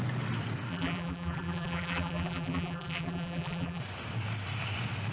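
Wind buffeting a camcorder microphone while skiing downhill: a steady low rumble with a fainter hiss over it.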